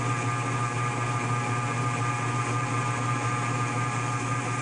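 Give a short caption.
Logan 2955V variable-speed metal lathe running under power, turning a metal bar as the carriage feeds the cutting tool along it: a steady motor and drive hum with a constant high whine.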